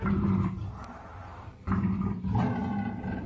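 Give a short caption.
Black panther giving a run of deep, rough growling roars.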